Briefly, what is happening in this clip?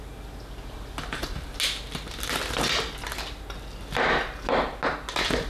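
Metal fork scraping and clinking against an aluminium foil tray as food is scooped out.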